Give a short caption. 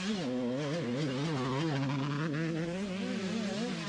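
Youth dirt bike engines revving up and down as one bike after another rides past. The engine pitch rises and falls over and over, and the sound swells as each bike comes close.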